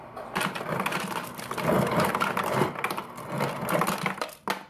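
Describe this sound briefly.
Refrigerator door dispenser running water into a plastic cup.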